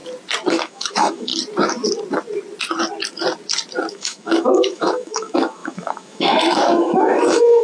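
A person biting and chewing crushed frozen ice off a spoon: a quick, irregular run of sharp crunches. Near the end the crunching thickens into a continuous stretch of about two seconds.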